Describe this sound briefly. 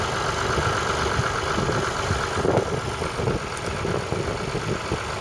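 1961 Massey Ferguson 35's 2.5-litre three-cylinder diesel engine idling steadily.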